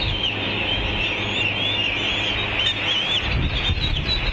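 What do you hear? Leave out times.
Raptor nestlings chirping rapidly and without pause in high-pitched begging calls while an adult tears at prey.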